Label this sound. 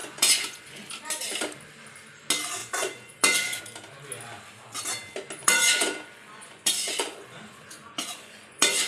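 spatula and pan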